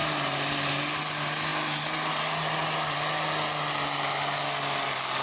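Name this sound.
tractor engine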